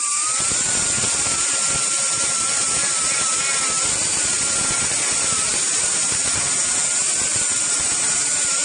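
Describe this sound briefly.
Right-angle air grinder with a 2-inch 80-grit Roloc sanding disc running at a steady high whine while rounding off a spoon.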